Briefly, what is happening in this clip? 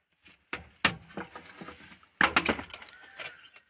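Plastic push-in retaining clips of a Maruti 800's door trim panel snapping out of the door one after another as the panel is pried and pulled off: a series of about half a dozen sharp cracks and rattles with short gaps between them.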